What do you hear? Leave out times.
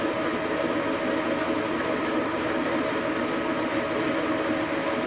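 Engine lathe running steadily, its gear train giving a constant whine, while a cutting insert turns a series of narrow grooves into a spinning metal bar to form the barbs of a 1½-inch hose barb fitting.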